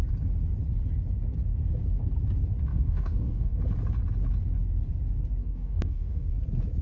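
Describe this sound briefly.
Car driving slowly over a rough unpaved dirt track, a steady low rumble of engine and tyres heard inside the cabin, with a few light knocks along the way.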